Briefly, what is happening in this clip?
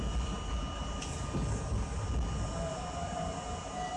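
R32 subway train running through a tunnel, heard from on board: a steady low rumble of wheels on rail with a constant high thin tone.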